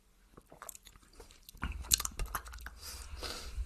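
Close-miked mouth sounds of sipping and tasting a cocktail: small clicks, lip smacks and a slurp, starting after a quiet second and a half, over a low rumble.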